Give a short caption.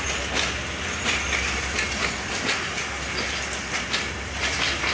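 Train wheels of a passenger coach rolling along the track, heard from the coach's open doorway: a steady rumble with rapid clickety-clack over rail joints and points.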